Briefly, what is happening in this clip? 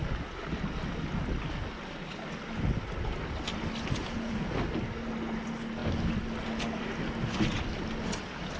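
Wind buffeting the microphone on open water aboard a small fishing boat, a dense low rumble.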